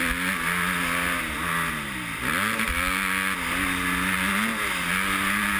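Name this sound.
dirt bike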